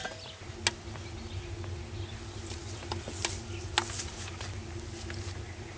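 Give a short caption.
Kitchen knife chopping an onion on a wooden cutting board.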